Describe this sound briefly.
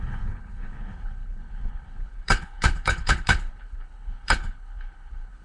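Paintball markers firing.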